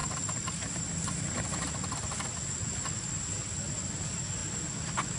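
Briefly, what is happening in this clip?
Steady high-pitched insect drone.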